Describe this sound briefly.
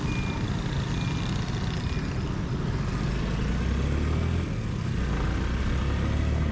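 Motorcycle engine running under way, with road and wind noise on a helmet-mounted camera.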